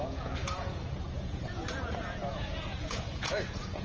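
Sharp knocks of a sepak takraw ball being kicked back and forth in a rally, about five over the few seconds, two of them close together near the end. Faint chatter of onlookers underneath.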